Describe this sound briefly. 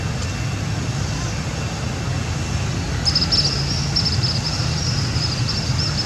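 Steady low background rumble.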